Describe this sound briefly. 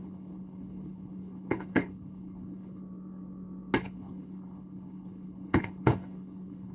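Light sharp clicks and taps of a small spatula being handled as piped frosting rosettes are lifted off a cake, about seven in all and mostly in close pairs, over a steady low hum.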